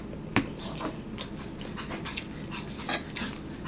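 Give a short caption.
Cutlery clicking and scraping: a metal spoon dipping into a plastic bowl of macaroni soup and a fork on a plate, many small taps throughout.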